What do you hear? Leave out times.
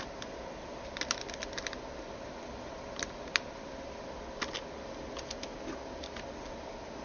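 Computer keyboard typing: single keystroke clicks and short runs of keys, irregular with pauses between them, over a faint steady hum.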